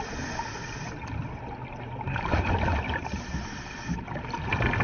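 Water bubbling and gurgling underwater over a steady low rumble, with bursts of higher hiss coming and going and a short run of fast ticks near the end.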